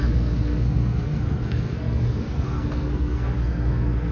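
Steady low rumble of a large building's background noise, with a faint steady hum.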